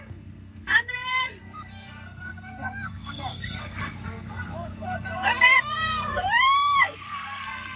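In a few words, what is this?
shouting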